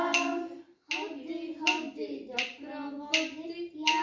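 A group of young children singing together, marking each beat with their hands: a sharp clap-like stroke about every three quarters of a second. The singing and beat break off for a moment about a second in, then carry on.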